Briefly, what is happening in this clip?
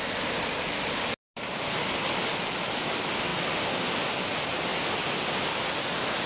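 Rushing water of a mountain waterfall and rocky stream.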